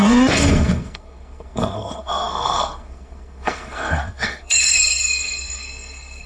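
A short rising vocal 'huh?' at the start, then a bright bell-like chime about three-quarters of the way in that rings with several high tones and fades slowly, struck again right at the end.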